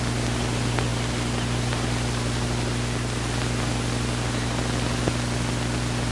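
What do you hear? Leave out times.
A steady low electrical hum under a constant hiss, with a few faint isolated clicks.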